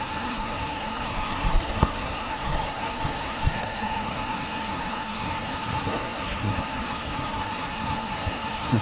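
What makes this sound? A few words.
background hum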